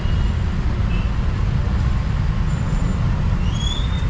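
A steady low rumble with a fainter hiss above it, the kind of outdoor background noise made by wind on a microphone or by road traffic.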